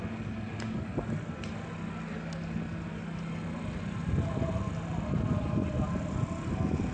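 Small vehicle running and moving along a paved street with a steady low engine hum, turning rougher and more uneven for a few seconds about halfway through.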